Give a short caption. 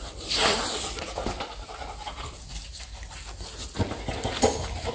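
A dog panting and sniffing while it searches for a scent.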